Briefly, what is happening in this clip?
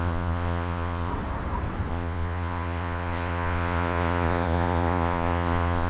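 City road traffic heard from a moving bicycle: cars passing, with a steady low rumble throughout.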